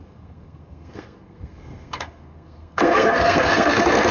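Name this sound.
lawn mower engine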